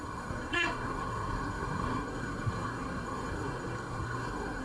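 Motorbike engine running steadily on the move, with one short horn toot about half a second in.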